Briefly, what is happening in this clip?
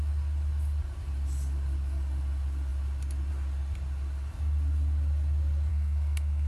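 A loud, steady low hum that dips briefly a couple of times, with a few faint light ticks above it.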